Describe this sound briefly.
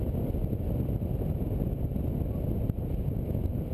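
Wind rushing over a GoPro HD Hero's microphone during paraglider flight: a steady, loud low rumble with no let-up.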